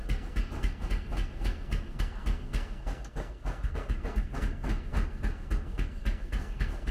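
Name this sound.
forging hammer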